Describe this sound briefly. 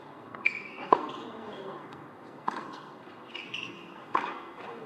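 Tennis rally on a hard court.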